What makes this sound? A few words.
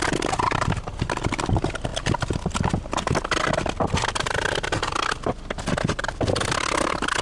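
angle grinder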